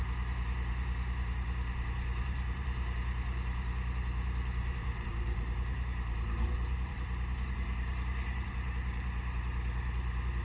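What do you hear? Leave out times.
Diesel engine of a Sterling Acterra crane and dump truck running steadily at idle while the hydraulics lower the dump body.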